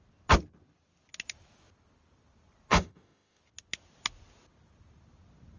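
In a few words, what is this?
revolver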